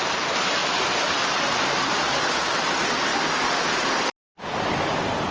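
A mountain river rushing over boulders in small rapids, a steady hiss of running water. It cuts out abruptly for a split second about four and a half seconds in, then resumes slightly duller.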